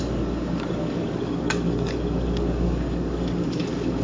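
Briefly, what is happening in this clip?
Hands unwrapping foil-wrapped Maggi stock cubes and crumbling them over seasoned fish.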